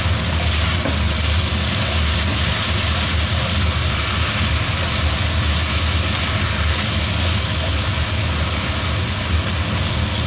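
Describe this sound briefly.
Udon noodles, prawns and peppers sizzling in a hot wok as they are tossed and stirred with a spatula, over a steady low hum.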